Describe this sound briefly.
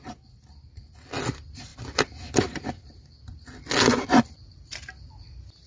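Kitchen knife chopping on a wooden cutting board.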